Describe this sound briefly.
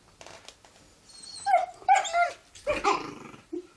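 Dog growling and giving short high-pitched yelping barks in a squabble over a cow hoof chew.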